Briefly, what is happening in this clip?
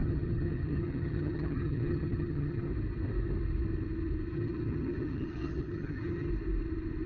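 Motorcycle engine running steadily under way, with wind rumble on the microphone.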